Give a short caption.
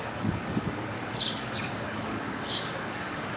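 Small songbirds chirping.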